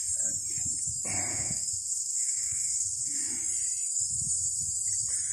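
Insects buzzing steadily in a high-pitched chorus, with soft, irregular rustles close by about once a second.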